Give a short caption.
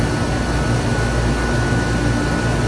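Trane XB13 2.5-ton heat pump outdoor unit running in cooling mode, its Climatuff reciprocating compressor and condenser fan giving a steady rush of air over a low hum with a thin, steady high whine.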